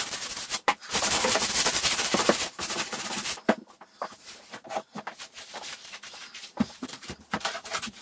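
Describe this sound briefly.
Non-scratch scouring pad scrubbing a painted wooden door.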